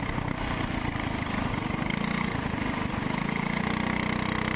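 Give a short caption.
Racing kart engine heard from on board, its revs climbing steadily along the straights and dropping away into the corners several times over.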